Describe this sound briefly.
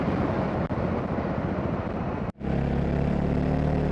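Jawa 42 motorcycle's single-cylinder engine running on the move, with wind rushing over a helmet-mounted microphone.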